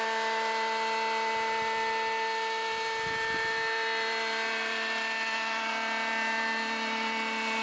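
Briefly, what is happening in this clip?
Petrol-engined radio-controlled model helicopter, a Vario scale Robinson R22, in flight: a steady whine of engine and rotors holding one pitch.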